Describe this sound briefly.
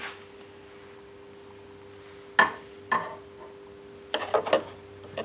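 Scattered clicks and knocks of a small brushless electric motor and metal parts being handled and fitted into a model boat's hull.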